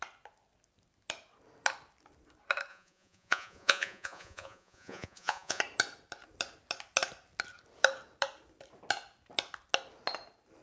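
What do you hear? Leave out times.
Spoon scraping and tapping against a glass bowl as thick ricotta filling is scooped out into a tart tin.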